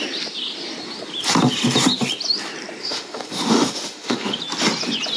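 Irregular knocks, bumps and rustles of camping gear being handled and packed into leather pannier boxes, with a handful of louder knocks spread through the few seconds.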